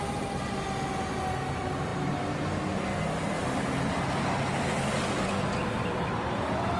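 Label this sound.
fire truck siren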